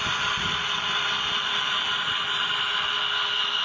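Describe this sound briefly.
HO scale GE Dash-9 model diesel locomotive running along the track, giving a steady whine.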